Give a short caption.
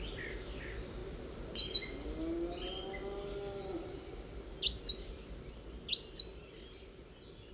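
Birds chirping: many short, high chirps and quick trills.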